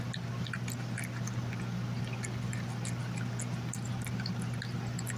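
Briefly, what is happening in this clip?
A cat chewing and licking soft chunks of roasted chicken from a bowl: faint, irregular wet clicks and smacks, over a steady low hum.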